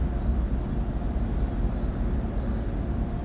Lithuania, Kloviniai, at cell tower
buzzing of transformers and other (natural/unnatural) sounds
Lietuva, European Union, 3 July, 14:55